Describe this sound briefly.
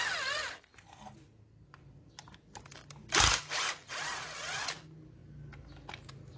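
A screwdriver ratcheting as it backs screws out of a handheld electric circular saw's housing: short runs of quick ratchet clicks mixed with knocks and taps of the tool.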